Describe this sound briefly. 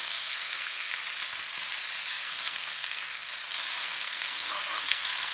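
Two marinated pearl spot fish sizzling steadily in shallow oil in a nonstick frying pan, half-fried. A few light clicks come from the spoon and spatula in the pan.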